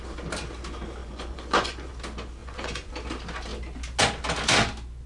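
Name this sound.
die-cutting machine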